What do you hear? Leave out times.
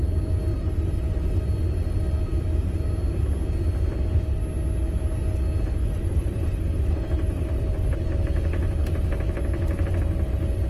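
Cabin noise aboard a Boeing 787-9 jetliner: a loud, steady low rumble of engines and airflow with a steady whine above it.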